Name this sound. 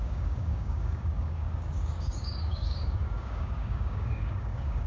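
bird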